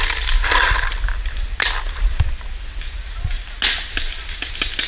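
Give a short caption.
Paintball markers firing during a game.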